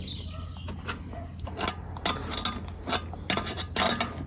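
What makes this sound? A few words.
wrench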